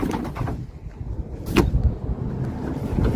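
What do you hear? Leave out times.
Heavy vinyl-covered bouncy castle mats being shifted and stacked on the wooden floor of a van: a continuous low shuffling and rustling.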